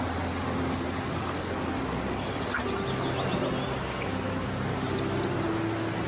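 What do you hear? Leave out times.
A small forest stream rushing over rocks, a steady hiss of water.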